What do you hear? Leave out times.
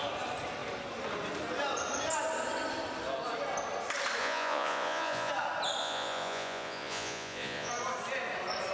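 Futsal ball being kicked and bouncing on a sports-hall floor, with short high squeaks of shoes on the court and players' shouts, all echoing in the large hall.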